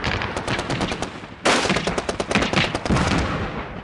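Battle gunfire: many rapid, irregular rifle and machine-gun shots. It gets suddenly louder about one and a half seconds in.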